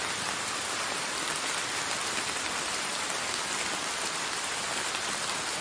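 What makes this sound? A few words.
rain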